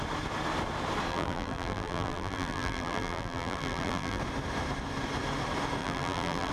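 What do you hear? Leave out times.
Sport motorcycle engine running at a steady cruise, with heavy wind and road noise on the bike-mounted camera's microphone.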